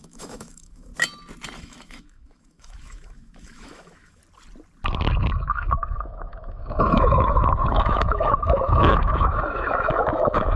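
Bare feet crunching over loose coral rubble, then about five seconds in a sudden switch to the loud, muffled rushing and bubbling of water heard through a camera held underwater.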